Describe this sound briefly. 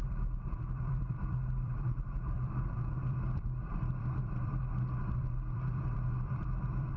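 Steady low rumble of wind and tyres on a road bike riding at about 25 mph, picked up by a GoPro camera mounted on the handlebars.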